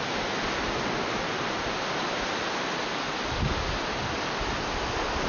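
Steady hiss of sea surf on a beach, with wind buffeting the microphone from a little past halfway.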